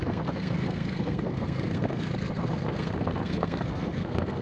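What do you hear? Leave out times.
Wind buffeting the microphone over the steady low running of a moving vehicle.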